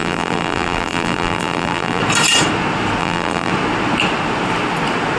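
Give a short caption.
Stainless steel thali dishes clinking as fingers scoop food from a small steel bowl on the steel plate.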